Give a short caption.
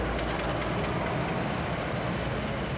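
GE U12B diesel-electric locomotive with a GE 7FDL-8 V8 diesel engine, running steadily as it moves along the track.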